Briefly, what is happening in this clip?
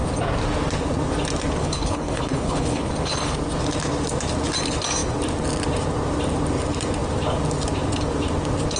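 Crisp-cooked bacon being broken up by hand over a dish.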